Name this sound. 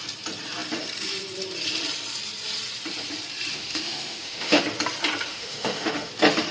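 stirring pan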